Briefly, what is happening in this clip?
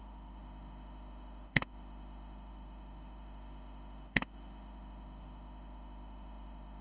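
Computer mouse clicking: about nine short, sharp clicks at uneven intervals, a few in quick pairs, over a steady electrical hum.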